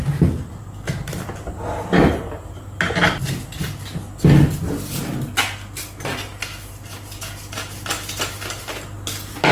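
Plastic parts of an electric long-reach hedge trimmer being handled and fitted together on a tabletop: a loop handle clamped onto the aluminium shaft against the motor housing. Scattered clicks and knocks, the loudest about four and a half seconds in.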